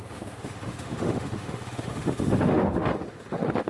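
Motorcycle engine running as it rides past, with wind buffeting the microphone in gusts during the second half.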